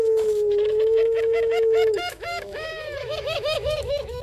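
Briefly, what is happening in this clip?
Puter pelung ringneck dove cooing.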